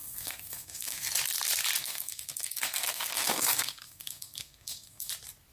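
Foil trading-card pack wrapper crinkling as it is handled and opened, dense for about four seconds, then only a few light clicks.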